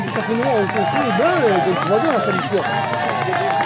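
BMX race spectators shouting and cheering, many voices overlapping as the riders come through to the finish.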